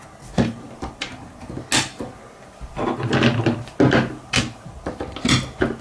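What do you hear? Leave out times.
Chunky Kid K'nex plastic pieces clicking and snapping together and being set down on a wooden tabletop: irregular sharp clicks, a few much louder than the rest.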